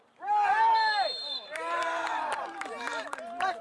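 Spectators yelling and cheering at a soccer match, several voices overlapping in long drawn-out shouts that start about half a second in. A brief high steady whistle sounds about a second in.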